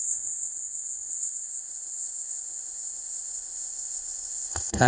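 Steady high-pitched buzzing of insects in the riverside vegetation, with a sharp click near the end.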